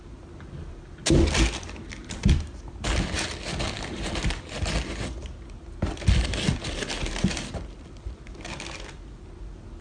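Tissue paper crinkling and rustling in a shoebox as a leather boot is handled, in several bursts, after a sharp knock about a second in.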